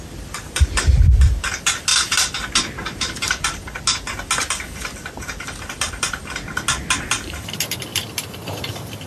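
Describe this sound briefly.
Small metal hand-crank flour sifter shaken to dust flocking fibres onto a decoy.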